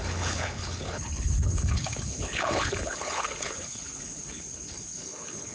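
A dog panting briefly at first, then splashing, squelching steps through shallow muddy water, loudest about one and a half and two and a half seconds in and quieter after, over a faint steady high-pitched tone.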